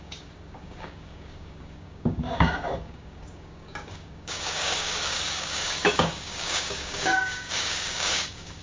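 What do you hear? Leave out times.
Pots, bowls and utensils clattering at a kitchen counter, with a few sharp knocks.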